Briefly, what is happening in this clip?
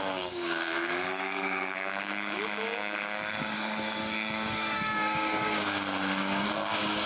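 Align T-Rex 450L Dominator electric RC helicopter on 6S power flying aerobatics: the motor and gear whine and the rotor blades' chop rise and fall in pitch with each manoeuvre.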